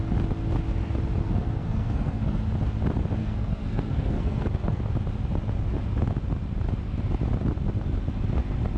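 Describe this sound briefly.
Motorcycle engine running at steady cruising speed on the road, with wind buffeting the microphone.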